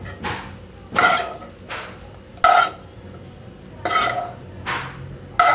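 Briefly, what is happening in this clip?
A spoon scraping fried cashews and raisins out of a nonstick pan and onto a steel plate. There are about eight quick scrapes and clinks, several ending in a short ring from the metal.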